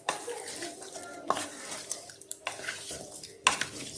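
A spatula stirring wet raw chicken and tomato slices in a stainless-steel kadai: soft wet mixing noise with several sharp knocks of the spatula against the pan.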